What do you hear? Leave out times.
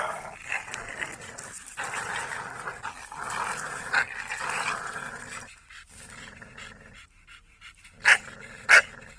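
A pit bull and an English bulldog growling in play as they tug against each other over a stick, a rough growl that comes and goes with short pauses.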